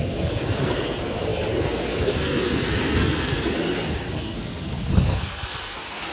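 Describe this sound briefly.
Small sea waves washing onto a sandy, shell-strewn shore, with wind buffeting the phone's microphone in a low rumble.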